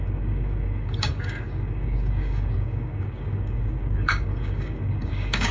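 A metal spoon clinking against a glass baking dish while fruit cocktail is spooned in: three short clinks, the second and loudest about two-thirds of the way in, over a steady low hum.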